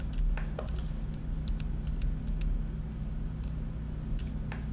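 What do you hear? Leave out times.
Irregular clicking of a computer keyboard and mouse being worked, many separate clicks with uneven gaps, over a steady low electrical hum.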